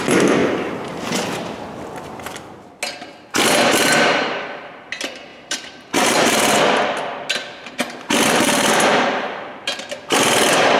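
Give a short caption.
Pneumatic impact wrench hammering the clutch pressure-plate bolts onto the flywheel of a Ford 1.4 TDCi diesel engine. It comes in about a dozen short bursts, each starting sharply and tailing off. The bolts are being run in with the air gun rather than torqued to spec with a torque wrench.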